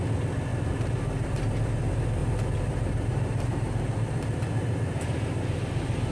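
Steady low hum of an idling semi-truck engine, heard inside the cab, with a few faint light clicks.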